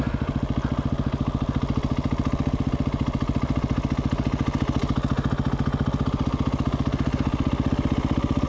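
2017 KTM 350 EXC-F's single-cylinder four-stroke engine running at low, steady revs at slow riding speed, its firing pulses coming evenly with no revving.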